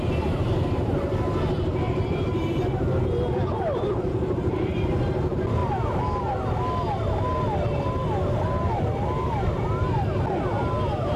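Many motorcycle engines running together. About halfway in, sirens join: one yelping in quick rising-and-falling cycles about twice a second, another wailing slowly down and up.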